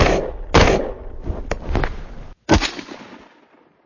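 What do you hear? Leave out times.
Six rifle shots from an AR-style rifle fired semi-automatically.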